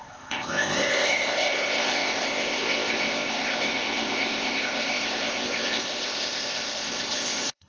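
Wood lathe motor spinning up with a rising whine that levels off, then running steadily while 80-grit sandpaper rubs against the spinning ironbark hollow form. The sound cuts off suddenly near the end.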